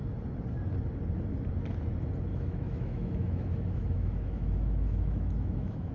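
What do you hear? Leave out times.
Outdoor city ambience.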